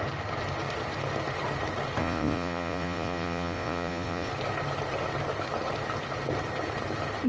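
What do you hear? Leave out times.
Thick tomato sauce simmering in a pot on the stove, bubbling steadily with small, faint pops.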